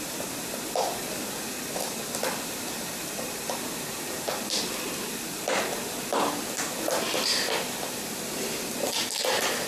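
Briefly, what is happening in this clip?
Scattered small clicks and taps of fingers handling a laptop display cable and its connector at the back of an LCD panel, over faint room tone.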